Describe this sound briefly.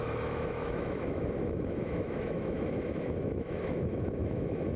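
KTM motorcycle engine running and pulling through changes in engine speed as the bike rides off.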